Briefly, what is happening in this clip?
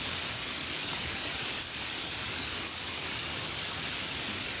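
Steady heavy rain falling: an even, unbroken hiss.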